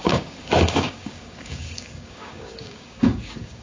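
A few short clicks and light knocks of objects being handled on a hard surface: a quick cluster in the first second, then a single knock about three seconds in.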